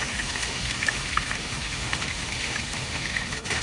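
Pompano steaks shallow-frying in hot oil in a pan: a steady sizzle with small crackling pops.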